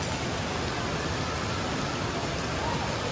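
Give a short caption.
Steady rushing and splashing of water pouring from a water park's splash play structure and running down its water slides.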